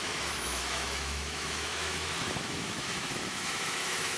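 Street traffic: a steady rush of road noise, with a low vehicle rumble from about half a second to two and a half seconds in.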